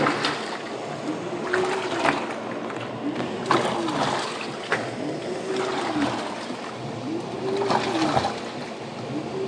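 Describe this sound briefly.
Top-loading Waveforce 14 kg washing machine on its jeans cycle.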